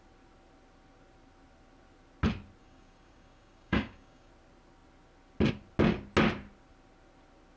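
Hammer tacking nails through the edge of a beaver hide into a wooden boarding board: five sharp strikes. One comes about two and a half seconds in, another near four seconds, then three quick ones close together.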